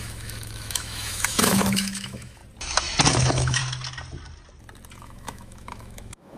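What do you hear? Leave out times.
A block of ice with a plastic toy car frozen inside cracking and crunching under a slowly rolling car tyre.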